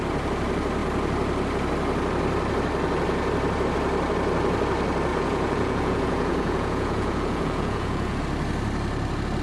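Service truck's engine and road noise heard from inside the cab while driving on a dirt mine road: a steady low drone.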